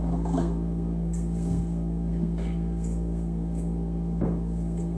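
Scissors snipping through a knit sock a few times, faint over a steady low electrical hum.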